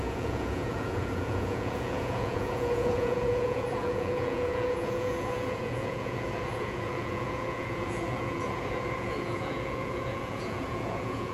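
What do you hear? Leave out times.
MTR M-train electric multiple unit accelerating away from a station, its traction motor drive giving a loud howling whine.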